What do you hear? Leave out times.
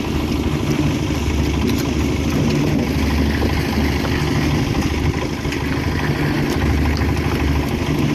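A small engine running steadily.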